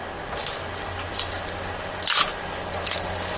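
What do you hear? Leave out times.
Aviation snips cutting a disc out of thin 0.025 aluminum sheet: a series of separate sharp snips, spaced irregularly.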